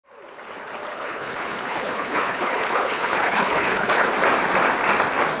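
Applause, many hands clapping, fading in gradually from about a third of a second in and then holding steady.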